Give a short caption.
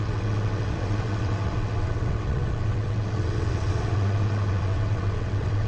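Engine of an off-road vehicle crawling along a rough forest track, a steady low drone heard from inside the vehicle.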